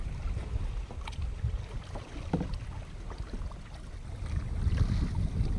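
Wind noise on the microphone over a kayak being paddled, with small splashes and drips from the double-bladed paddle now and then.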